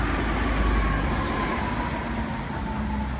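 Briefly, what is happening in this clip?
A tram running on city track.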